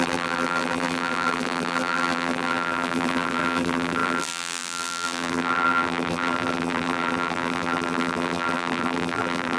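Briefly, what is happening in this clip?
Garbage truck engine running steadily.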